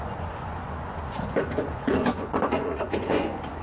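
Metal cookware clanking: about half a dozen sharp knocks and clatters with a brief ring, bunched between about one and a half seconds in and near the end.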